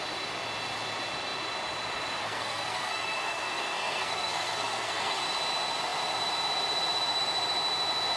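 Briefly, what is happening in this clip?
Boeing 767 turbofan engines taxiing close by at low thrust: a steady jet whine with several high, steady tones over a broad rush.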